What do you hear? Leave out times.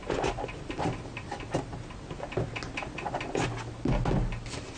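Rustling, tapping and light clicks of a CD album's paper and card packaging and photocards being handled and put back together.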